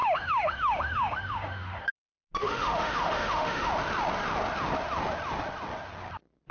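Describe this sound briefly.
Ambulance siren in a fast yelp.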